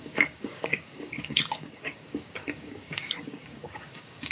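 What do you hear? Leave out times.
Close-up chewing and crunching of a tart, mixed with irregular sharp clicks and scrapes as a fork and plastic knife cut into a chocolate tart.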